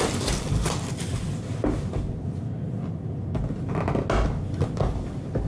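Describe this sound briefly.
Foil-wrapped trading-card packs rustling and crinkling as they are pulled out of a cardboard hobby box, with scattered taps and knocks of handling.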